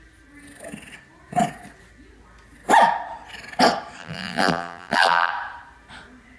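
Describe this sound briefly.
A dog barking in play.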